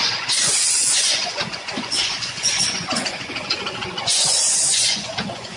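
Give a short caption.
Rotary premade-pouch filling and sealing machine running, its mechanism clicking and knocking.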